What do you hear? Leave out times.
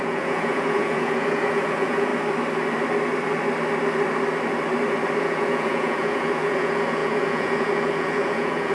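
Light aircraft's engine and propeller droning steadily, heard from inside the cabin, with a constant hum at a few fixed pitches over rushing noise.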